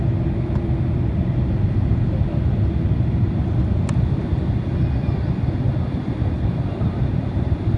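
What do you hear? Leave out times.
Cabin noise inside a Boeing 767-300ER in flight: a steady low rumble of engines and airflow with a constant hum.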